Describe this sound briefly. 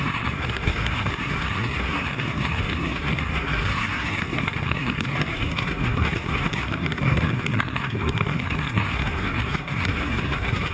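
Freefall wind rushing over a helmet-mounted action camera's microphone, a loud, steady rush that barely changes for the whole stretch.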